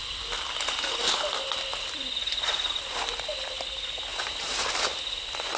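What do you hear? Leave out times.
Forest ambience.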